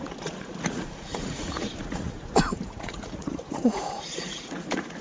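Water lapping and slapping against a small outrigger boat's hull, with scattered sharp knocks and clicks, the loudest about halfway through.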